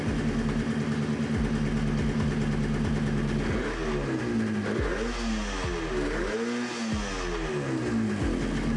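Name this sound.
motorcycle engine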